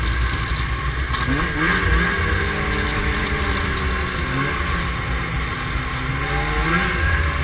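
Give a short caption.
Snowmobile engine running under load on a trail.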